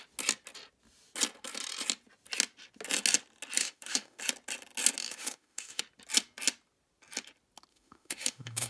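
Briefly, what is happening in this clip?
Canadian nickels clicking and clinking against one another and the tabletop as a freshly unrolled stack is slid apart and spread out by hand: many quick, irregular metallic clicks.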